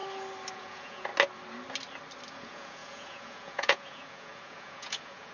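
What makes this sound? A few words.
clicks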